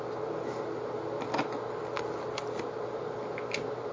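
Several faint, short clicks and taps of plastic LEGO minifigure parts being handled in the fingers, over a steady low hum of room noise.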